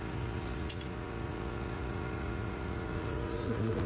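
A small electric pump humming steadily, with a faint click about a second in.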